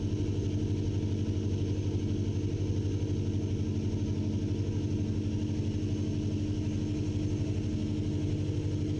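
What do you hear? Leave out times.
A passenger boat's engine running steadily at cruising speed, with a hiss of water from the wake.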